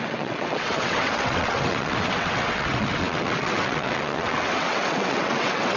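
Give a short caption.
Wind blowing across the microphone with small estuary waves lapping at the shore.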